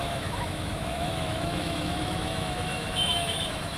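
Road traffic driving through floodwater: motorcycle and auto-rickshaw engines running over a steady rush of noise, with a faint wavering whine and brief high tones near the end.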